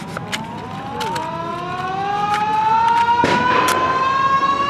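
A mechanical siren winding up, its wail rising slowly and steadily in pitch, with scattered sharp cracks of fireworks. A short rasp of a match being struck comes about three and a half seconds in.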